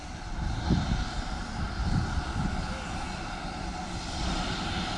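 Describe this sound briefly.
Wind buffeting the microphone: an uneven, gusting low rumble with a faint hiss above it.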